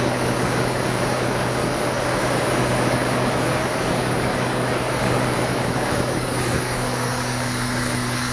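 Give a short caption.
Steady rush of airflow over a keychain camera riding on a model ASW 15 glider in flight, with a low steady hum underneath.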